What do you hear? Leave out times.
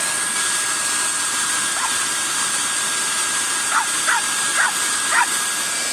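Kolibri micro jet turbine running on the ground with a steady high-pitched whine and hiss.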